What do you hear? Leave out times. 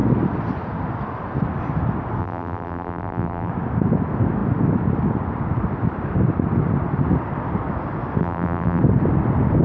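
Wind buffeting the microphone: a loud, low, gusting rush that swells and eases.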